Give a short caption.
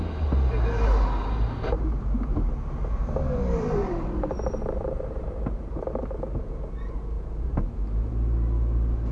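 Car engine and road rumble heard from inside the cabin while driving in city traffic, a deep low rumble that swells and eases with speed.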